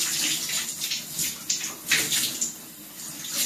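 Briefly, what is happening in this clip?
Bathtub tap running while water is splashed onto the face by hand to rinse off a facial peel, with louder splashes now and then.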